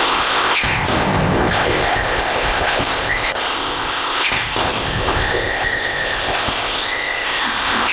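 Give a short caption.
Car crash-test impacts: a continuous rush of noise with several sharp bangs and cracks.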